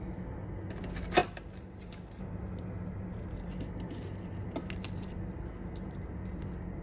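Light clinks and clatter of kitchen utensils in two short spells of handling, the loudest a sharp clink about a second in, over a steady low hum.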